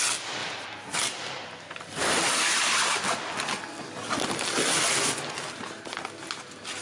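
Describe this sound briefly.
A thin sheet being peeled off cured epoxy and fibreglass laminate, ripping and crinkling in several pulls.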